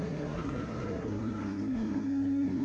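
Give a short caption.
Sportsman stock car's engine heard from inside the cockpit at racing speed.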